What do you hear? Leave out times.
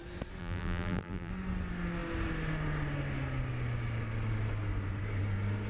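Suzuki Bandit 600's inline-four engine pulling and slowing on the road.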